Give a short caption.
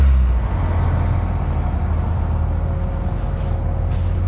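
Heavy diesel farm machinery running: a John Deere tractor hauling a litter spreader, and a John Deere 644K wheel loader's engine.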